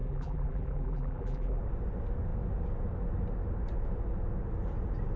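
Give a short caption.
Steady low rumble of a running vehicle.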